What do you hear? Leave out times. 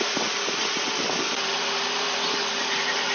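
Steady hum of an electric fan.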